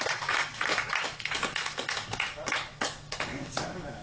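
Sparse clapping from a small audience: a handful of people's separate, irregular claps that die away shortly before the end.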